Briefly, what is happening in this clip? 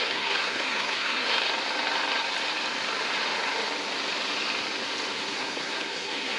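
US Coast Guard HH-65 Dolphin helicopter hovering low over the sea.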